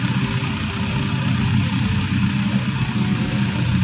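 Boat engine running steadily at low speed, pushing the boat up a shallow mangrove channel; the sound dips briefly near the end.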